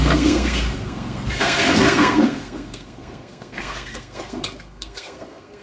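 Light metal clinks and scrapes from a mixer jar's blade assembly being turned and tightened by hand inside the stainless steel jar, with a louder burst of noise about two seconds in.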